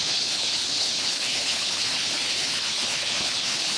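Loud, steady rush of churning whitewater from a standing river wave, the river pouring through and breaking continuously.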